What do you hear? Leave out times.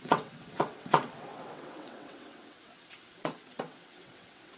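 Kitchen knife chopping lotus root on a plastic cutting board.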